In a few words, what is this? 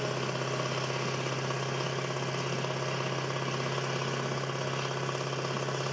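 truck engine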